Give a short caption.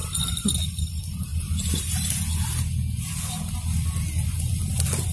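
Leaves and grass rustling and crackling as hands push through dense undergrowth, with many short scratchy rustles over a steady low rumble.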